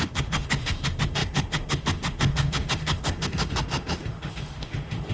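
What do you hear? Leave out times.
A felting needle stabbing repeatedly into wool to shape a needle-felted dog's nose.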